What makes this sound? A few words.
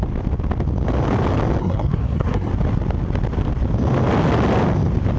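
wind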